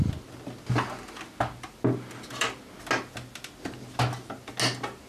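Plastic front panel of a Samsung MM-C530D home audio unit being pressed onto its metal chassis: a string of short light clicks and knocks, about one every half second, as its retention clips snap into place.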